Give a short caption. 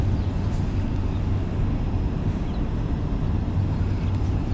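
Steady low outdoor rumble with a constant low hum beneath it, and a few faint, short high chirps now and then.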